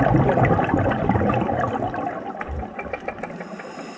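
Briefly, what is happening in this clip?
Scuba diver breathing through a regulator underwater.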